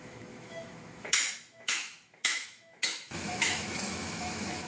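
Hammer blows on a SHUKLA Knee implant extraction instrument, driving it to loosen a knee implant: four sharp metallic strikes about half a second apart, each ringing briefly, then a lighter strike.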